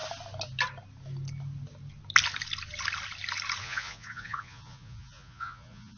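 Liquid poured from a metal saucepan onto a stone on a ceramic plate, splashing for about two seconds from about two seconds in. A few light knocks come before it.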